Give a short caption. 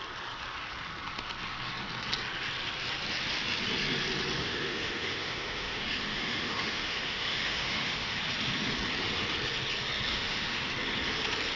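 HO-scale model train running along the track, heard from a camera riding on it: a steady hissy rolling noise of small metal wheels on the rails and the drive running, with a few soft knocks.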